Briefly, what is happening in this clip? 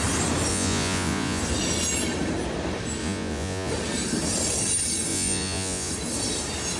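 Railroad tank cars of a unit tanker train rolling past close by, their steel wheels rumbling steadily on the rails. A high-pitched wheel squeal comes and goes several times.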